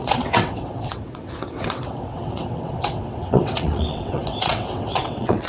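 Kitchen scissors snipping through raw chicken: a string of short, sharp snips and clicks of the blades closing, at uneven intervals.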